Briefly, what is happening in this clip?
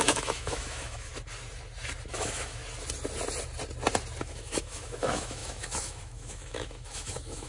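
Woven fabric rustling and brushing as hands turn a sewn tote bag right side out and smooth it, with scattered soft knocks, over a low steady hum.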